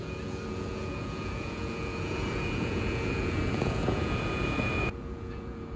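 Steady electric hum and whine from a standing electric train at a station platform, growing louder, then cutting off abruptly about four and a half seconds in and leaving a quieter hum.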